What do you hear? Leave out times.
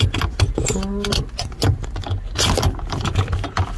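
Phone handling noise, with fingers rubbing and knocking against the phone close to its microphone in a string of clicks and bumps.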